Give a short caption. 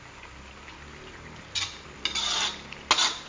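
Metal spoon stirring in an aluminium cooking pan of cassava leaves in coconut milk.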